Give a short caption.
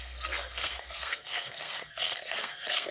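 Plastic ladle stirring granulated sugar into coconut milk in a plastic basin: repeated gritty scraping strokes of the undissolved sugar grains against the bowl.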